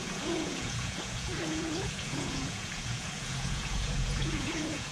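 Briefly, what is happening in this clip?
A dove cooing: low, soft, dipping coos repeated in short groups, over a steady hiss of light rain.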